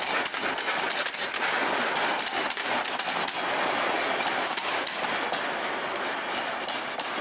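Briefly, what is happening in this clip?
Narrow-gauge steam train (locomotive U45.903 hauling coaches) passing close by: a dense rolling rattle of wheels and coaches with many short knocks and clicks, slowly fading as the train moves away.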